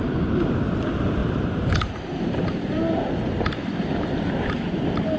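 Ocean swell surging and breaking against a rock ledge, with wind buffeting the microphone.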